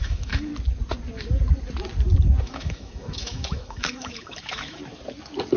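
Outdoor ambience: a low, uneven rumble for the first three seconds, then a few sharp light clicks.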